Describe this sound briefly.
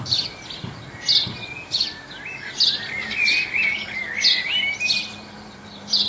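Small garden birds calling faintly.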